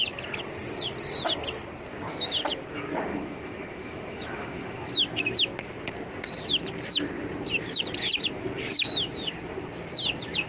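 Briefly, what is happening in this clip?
Domestic chickens calling while they feed: many short, high, falling peeps and chirps in quick irregular runs, with a few lower clucks among them.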